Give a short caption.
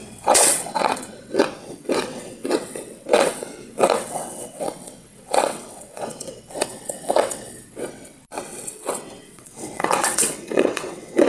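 Close-up crunchy biting and chewing of a hard white stick.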